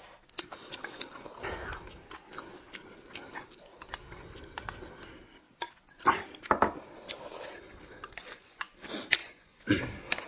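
Close-up eating sounds: chewing and slurping of noodles and spoonfuls of soup, with frequent small clicks of chopsticks and spoons against bowls. Louder slurps come about five and a half to six and a half seconds in and again near the end.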